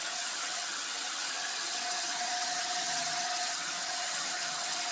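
Electric handheld paint sprayer running and spraying paint: a steady high whine from its motor over a loud, even hiss of air and paint mist.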